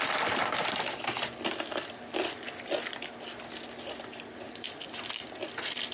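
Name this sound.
bag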